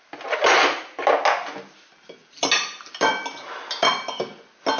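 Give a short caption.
Metal forks clinking and scraping against ceramic plates and bowls of spaghetti.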